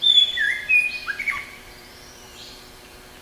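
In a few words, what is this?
bird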